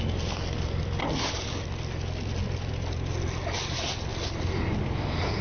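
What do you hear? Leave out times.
Steady low hum of a car cabin with the engine running.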